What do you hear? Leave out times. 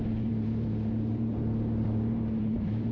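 Sea-Doo jet ski's engine running steadily under way at speed, its pitch dipping and rising again briefly a few times, with wind rushing over the microphone.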